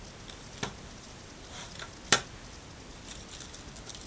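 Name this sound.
plastic bag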